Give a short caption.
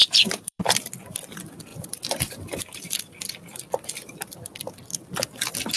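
Eurasian tree sparrows pecking and cracking seed on a wooden feeder close to the microphone: a constant patter of small taps and cracks, with a few louder sharp ones.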